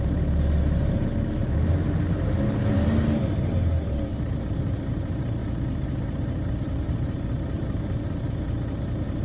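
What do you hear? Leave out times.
Diesel engine of a Nissan Diesel KC-UA460NAN city bus running steadily with a low hum.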